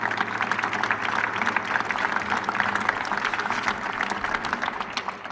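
Audience applauding: dense, steady clapping that starts to die down near the end.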